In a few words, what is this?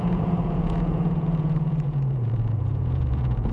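car engine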